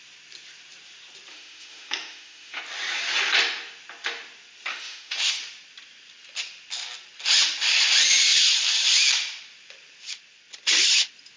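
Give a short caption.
Clicks and knocks of handling metal parts on a wood lathe.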